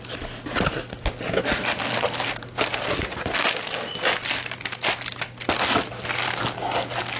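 Plastic air-pillow packing and cardboard box flaps crinkling and rustling as a shipping box is unpacked by hand, in irregular crackles with a couple of dull knocks about half a second in.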